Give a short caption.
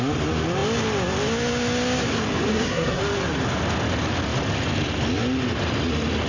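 A methanol-burning sandrail and a Jeep Wrangler JK off-road race rig racing over a dirt course with whoops. Their engines rev up and down repeatedly as they run through the bumps.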